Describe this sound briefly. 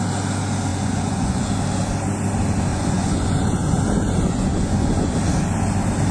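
Borewell drilling rig's diesel engines running steadily, a loud continuous low drone.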